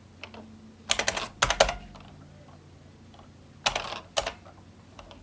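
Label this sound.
keyboard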